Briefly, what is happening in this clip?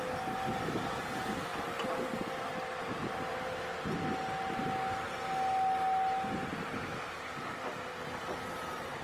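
Caterpillar 320D hydraulic excavator running under load as it digs earth and rock, with a steady engine drone and held tones.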